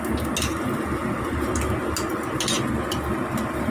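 Steady low rumble of a lit gas stove burner under a pot of heating soup water, with a few light clicks and taps as dried soup ingredients and ginger are dropped into the pot.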